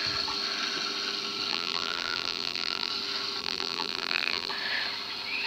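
Aquarium filter running: a steady trickle and splash of water over a faint low hum. A couple of faint short high chirps sound near the end.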